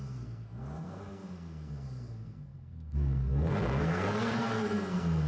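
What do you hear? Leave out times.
Car engine revved up and down slowly, a couple of times, heard from inside the cabin.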